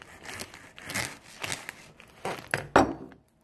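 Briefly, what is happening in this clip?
Metal fork clinking and scraping against a ceramic plate as pieces of cake are cut and lifted, in clusters of sharp clicks, with close-miked chewing in between.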